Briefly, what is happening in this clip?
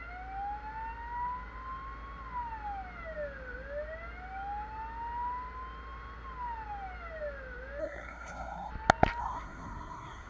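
Fire engine's wail siren heard from inside the cab over the truck's engine and road rumble.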